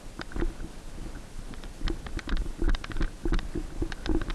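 Footsteps of the person wearing the camera, walking over grass and rubble, with gear rustling against the body: irregular knocks with dull thumps, about two or three a second, louder after about two seconds.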